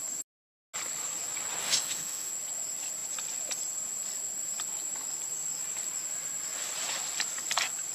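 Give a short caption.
Steady, high-pitched drone of an insect chorus in tropical woodland.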